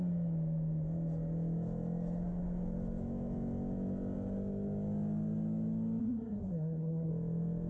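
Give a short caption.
Peugeot 306 S16's 2.0-litre 16-valve four-cylinder engine running hard at high revs. The engine note climbs slowly.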